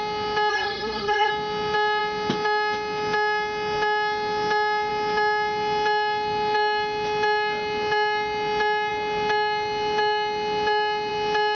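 Los Angeles-class submarine's general alarm sounding under test: a loud, steady horn-like tone pulsing about one and a half times a second. It is the alarm that wakes the whole ship and sends the crew to respond to a casualty.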